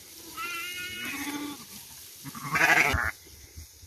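Sheep bleating in a flock: two calls, about a second in and again near three seconds, the second louder.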